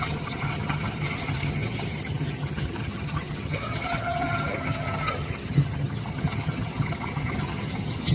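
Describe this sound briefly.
Water poured steadily from a bucket into a plastic-bottle funnel, running down a PVC pipe into a plastic barrel with a continuous gushing pour.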